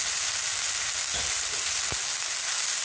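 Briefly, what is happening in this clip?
Food sizzling steadily in the frying pan of a Trangia spirit-stove cookset.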